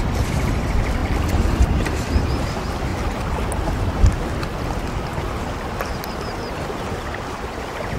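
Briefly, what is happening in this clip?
Gloved hands smearing thick marinade over a raw turkey: faint wet squishing with small scattered clicks.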